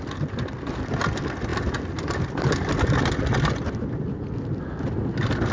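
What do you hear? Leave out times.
Enduro mountain bike riding fast down a rough dirt and rock trail: a continuous rumble of tyres on the ground with frequent knocks and rattles as the bike takes the bumps.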